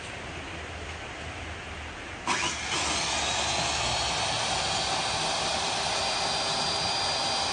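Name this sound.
power tool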